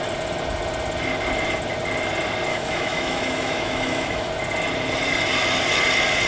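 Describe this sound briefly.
Wood lathe running while a hand-held turning tool cuts a small wooden spindle, a steady scraping cut over the hum of the lathe.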